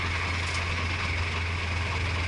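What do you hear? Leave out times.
Inboard motor of a wooden river boat running steadily while under way, heard from on board: a constant low hum under an even hiss.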